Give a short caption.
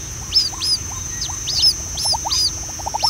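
White-breasted waterhen chicks peeping.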